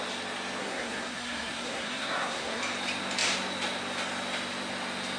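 Electric meat grinder running steadily, a constant motor hum and whir. A few sharp clicks and knocks sound over it, the loudest about three seconds in.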